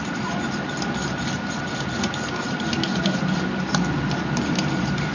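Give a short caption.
A spoon stirring masala powder into yogurt in a stainless steel bowl.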